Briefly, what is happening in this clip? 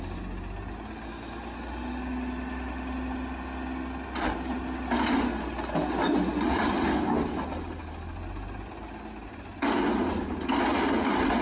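Front-loader garbage truck (Autocar ACX with Heil Freedom body) running while its front forks pick up and raise a steel commercial dumpster.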